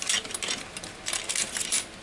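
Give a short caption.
Small metal parts of an iPhone 6s Plus clicking and tapping as the logic board and metal shield brackets are handled and seated in the phone's aluminium housing.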